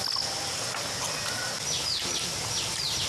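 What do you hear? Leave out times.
Insects chirping over a steady background hiss.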